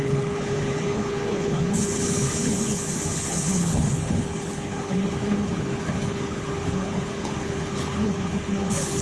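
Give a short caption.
Interior of a Trolza-5265.00 Megapolis trolleybus on the move: low rumble from the road and running gear under a steady, even whine.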